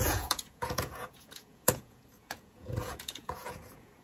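Rotary cutter rolling through quilting cotton along the edge of an acrylic ruler on a cutting mat: a short rasping cut at the start. A few light clicks and taps follow as the ruler, cutter and trimmed scraps are handled.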